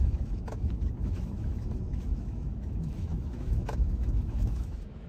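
Car driving: a steady low rumble of engine and road noise, with a few short knocks, and it quietens about five seconds in.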